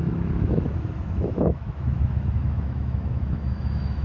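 A truck engine idling steadily, a low even rumble. Two short muffled bumps come about one second and one and a half seconds in, the second one louder.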